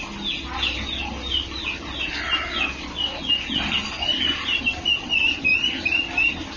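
Birds calling: a long series of short, high, falling chirps, two or three a second and quickening toward the end, then a lower call near the end.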